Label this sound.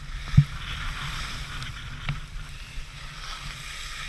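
skis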